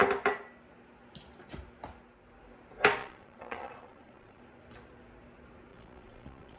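Glass mason jars knocking and clinking as they are set down on a stone countertop: a few sharp knocks early, the loudest single knock about three seconds in, then quiet.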